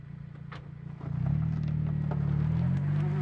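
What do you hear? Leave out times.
2008 Honda Civic Si's four-cylinder engine through a straight-piped axle-back exhaust and K&N short-ram intake.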